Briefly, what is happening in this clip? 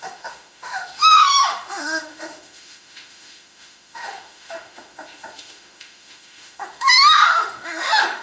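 Labrador puppies whimpering and squealing as they jostle at a shared food tray, in high-pitched clusters of cries with quiet gaps between.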